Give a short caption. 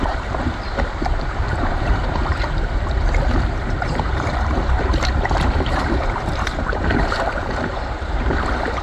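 River current rushing and lapping against the hull of an inflatable kayak, under a low rumble of wind on the microphone.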